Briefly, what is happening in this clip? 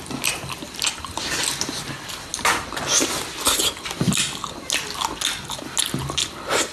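A person chewing and biting into cooked frog, with many sharp, irregular crunches.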